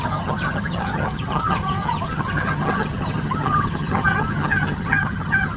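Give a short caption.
A flock of free-range chickens clucking and calling, with many short calls scattered through the whole stretch. Underneath runs a steady low mechanical hum.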